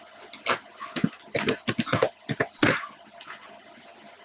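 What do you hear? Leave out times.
Typing on a computer keyboard.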